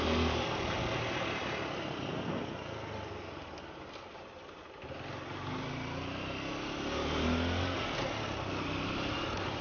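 Small motorcycle engine running as the bike rides along a paved street, easing off about three and a half seconds in and picking up again. A louder rush of noise comes near the end.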